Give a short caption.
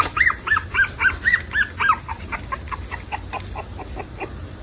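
Four-week-old Maltese puppies whimpering and yipping in short, high squeaks as they play-wrestle and mouth each other. The squeaks come in clusters.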